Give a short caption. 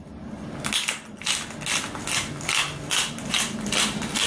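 Hand-held black pepper grinder being twisted over meat.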